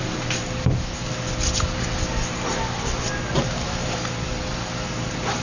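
Objects being handled on a table: a sharp knock about half a second in, a second knock a few seconds later, and small clicks as a plastic spray bottle is set down and a zippered pouch is picked up, over a steady low hum.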